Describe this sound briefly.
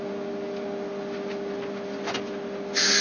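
Metal parts of a DIY propane burner being handled and fitted: sharp clicks and clinks of a steel bolt, nut and washer against an iron pipe reducer and bracket.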